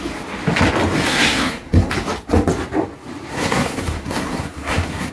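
Packaging being handled while unboxing a large speaker: plastic bag wrapping rustling and polystyrene packing and the cardboard box being moved, with a few soft knocks about two seconds in.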